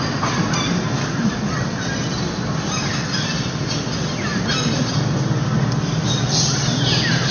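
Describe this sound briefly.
Newborn pigtail macaque squealing.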